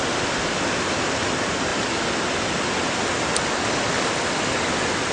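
Fast-flowing river water rushing steadily past the bank.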